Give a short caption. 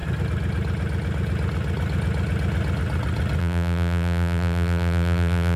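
Honda VTX1300 V-twin engine idling steadily after its carburetor cleaning and vacuum-leak repair.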